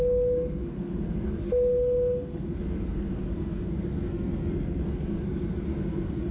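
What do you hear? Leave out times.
Steady cabin rumble and hum inside a Boeing 737-800 with its CFM56-7B engines running at a constant, even level.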